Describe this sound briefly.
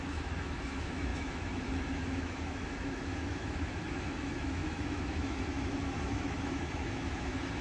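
A train running past.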